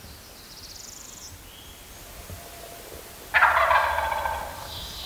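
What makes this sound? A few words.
turkey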